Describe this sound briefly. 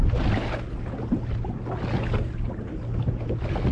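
Wind buffeting the microphone and choppy waves slapping against a boat hull.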